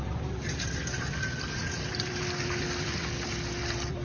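Water pouring from a steel bucket into a large metal pan in a steady stream, starting about half a second in and stopping shortly before the end.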